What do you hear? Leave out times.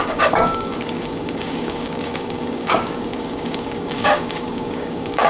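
Ramen noodle patties frying in a nonstick skillet with a steady sizzle. Metal tongs and a slotted spatula scrape and tap against the pan at irregular moments as stray noodles are trimmed off and pushed around.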